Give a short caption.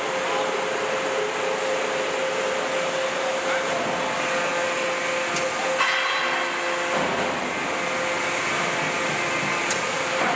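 Hydraulic static pile driver running under test: its hydraulic power unit gives a steady whine over loud, even machine noise, with scattered metallic knocks as the long and short walking boats are operated to check that they move without blockage.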